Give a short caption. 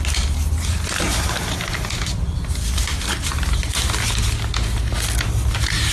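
Paper LEGO instruction booklet being handled, folded open and leafed through, giving irregular crinkling and rustling.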